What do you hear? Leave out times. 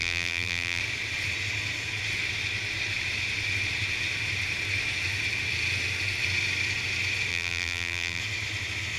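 Snowmobile engine running at a steady cruising speed while riding along a snow trail: a constant low drone with a steady high-pitched whine above it, unchanging throughout.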